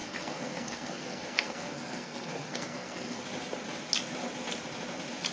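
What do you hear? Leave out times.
Close-miked wet eating sounds: chewing and squishing of oily chicken noodles taken up by hand.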